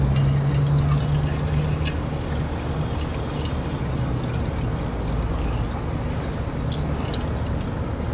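Water-and-alcohol liquid dribbling out of a cloth bundle of wet black-powder mix as it is wrung by hand, running into a metal colander and the bowl beneath.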